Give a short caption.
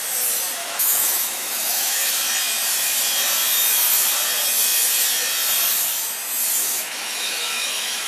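Long knife sawing and scraping through a raw bluefin tuna loin, a rasping noise in long stretches broken by short pauses.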